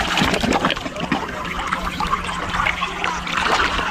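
Shallow muddy water sloshing and splashing irregularly as a person kneels and moves in it.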